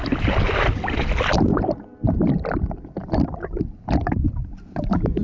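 Water rushing and splashing against a camera held at the sea surface as it moves along, cut off abruptly about 1.4 seconds in as the camera dips under. After that come muffled underwater gurgling and knocks.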